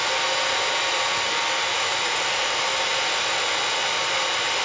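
Hot-air rework gun blowing a steady hiss of hot air onto a phone mainboard, heating a plastic battery connector to melt its solder, its fan on the lowest airflow setting.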